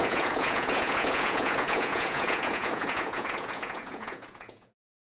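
A small audience applauding. The applause fades toward the end and is cut off abruptly about four and a half seconds in.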